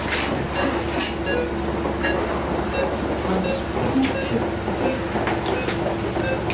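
Operating-theatre room noise: a steady machine hum with scattered clicks and clinks of instruments being handled.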